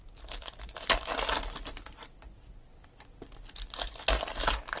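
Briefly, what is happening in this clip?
Foil trading-card pack wrappers crinkling and being torn open, with the cards inside slid and flipped through by hand.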